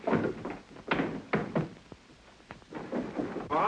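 Footsteps coming down a wooden staircase in a few separate heavy steps, then a short voice near the end.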